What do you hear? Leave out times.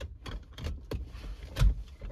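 A seatbelt is pulled across and buckled in a truck cab.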